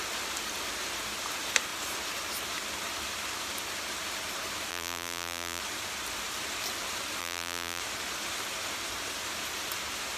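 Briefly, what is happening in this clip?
A steady, even hiss like rain or running water, with a few faint clicks.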